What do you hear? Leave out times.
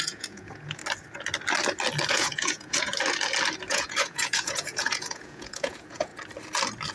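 Plastic packaging rustling and crinkling as it is handled up close, with scattered light clicks and taps.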